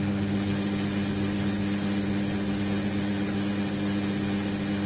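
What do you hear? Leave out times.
Metal lathe running at a steady speed, its chuck turning while a boring bar opens up the bore of a pressure-switch fitting to the root diameter of a 1/4 BSP thread. A steady hum that does not change.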